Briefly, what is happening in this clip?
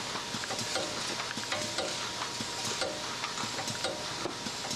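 Intermittent lid plugging machine running: a steady hiss and hum with a regular clicking cycle.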